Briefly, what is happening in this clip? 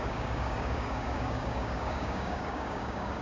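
Ship engine-room machinery running: a steady hum with several held tones.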